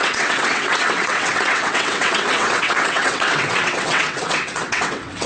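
Audience applauding, the clapping thinning and fading near the end.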